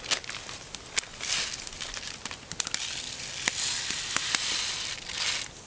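Dry rice mix pouring from its pouch into a stainless steel cup, a grainy hiss that swells from about two and a half seconds in. A wood campfire crackles with sharp pops throughout.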